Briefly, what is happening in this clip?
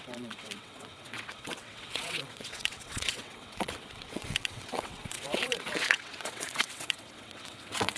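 Men talking in low voices, not close to the microphone, with scattered sharp clicks and knocks throughout.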